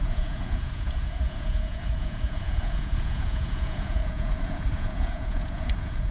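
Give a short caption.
Wind rushing over the microphone of a camera on a road bike riding at about 15 to 24 mph, a steady loud rumble, with the tyres humming on asphalt.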